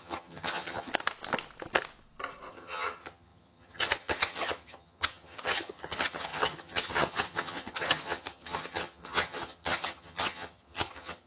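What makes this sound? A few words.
snack packet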